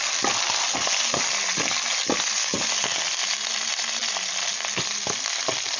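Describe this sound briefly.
Potatoes and onions frying in oil in a metal pot: a steady sizzle with frequent short clicks and pops.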